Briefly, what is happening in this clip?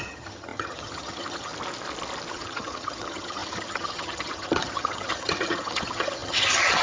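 Metal spoon clinking and scraping against a stainless steel pot as rice in water is stirred.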